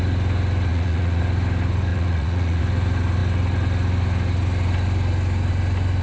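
Gasoline golf cart's small engine running at a steady, even low hum as the cart drives along.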